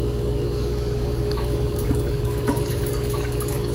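Hot water pouring in a thin stream from a glass measuring cup onto mashed grain in a strainer, sparging to rinse the sugars out of the grain, with a few faint small clinks, over a steady low hum.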